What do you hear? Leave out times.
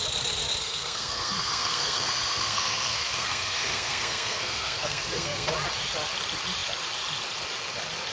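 Small 16mm-scale live-steam garden-railway locomotive hissing steam as it runs past, with people's voices faintly in the background.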